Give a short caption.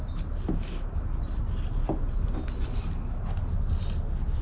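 A fillet knife slicing and scraping along a barracuda fillet on a cutting board, cutting away the rib cage: soft, faint scrapes with a couple of small ticks, over a low steady rumble.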